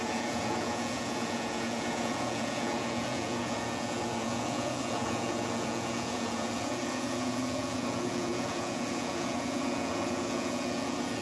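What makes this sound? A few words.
bandsaw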